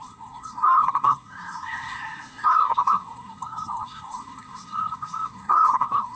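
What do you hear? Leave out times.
Zebra dove (perkutut) cooing: rapid rolling series of notes.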